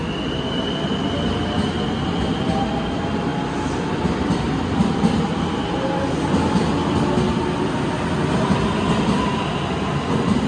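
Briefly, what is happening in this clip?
A JR West 223 series electric train pulling out.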